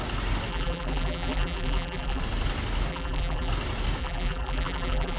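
Crane's engine idling steadily with a low rumble.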